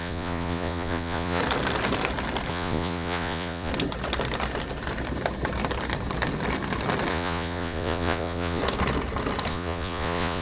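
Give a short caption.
Heavy rain from a thunderstorm beating on a window pane, a steady hiss with many small ticks of drops striking the glass.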